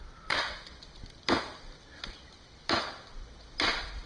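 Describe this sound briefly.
Cold Steel Jungle Machete, a thick, head-heavy carbon-steel blade, chopping a four-to-five-inch fallen tree branch.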